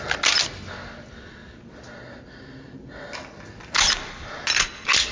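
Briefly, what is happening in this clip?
A pistol shot fired inside a tank's steel hull.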